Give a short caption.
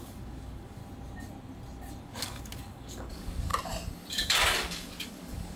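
Commercial kitchen at work: knocks and clinks of lacquered soup bowls and lids set down on a steel counter over a steady low hum of kitchen equipment.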